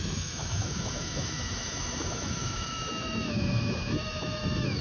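Electric fishing reel's motor whining steadily as it winds in line from deep water. Its pitch steps down a little about three seconds in, again about a second later, and falls away near the end.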